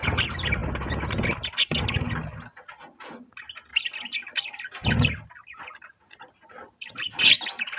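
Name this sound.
budgie chick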